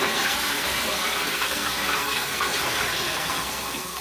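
Water running steadily in a continuous, even flow.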